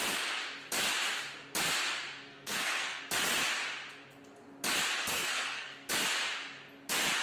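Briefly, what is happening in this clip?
Semi-automatic .22 LR rifle fire from a Ruger 10/22 with an Archangel stock and a CMMG .22 conversion AR-15 on an indoor range. Each sharp crack trails a long echo.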